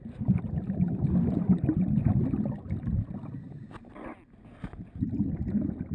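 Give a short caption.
Water sloshing and gurgling against a boat's hull, heard from a camera underwater.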